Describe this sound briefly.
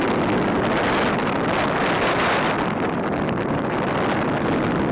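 Loud, steady rush of air buffeting the microphone of a camera riding under an RC plane in flight, swelling into brighter, hissier surges several times.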